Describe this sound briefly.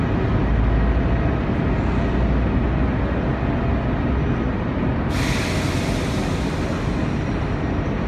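Tram convoy passing on the rails, a Hermelijn tram towing an older BN coastal tram.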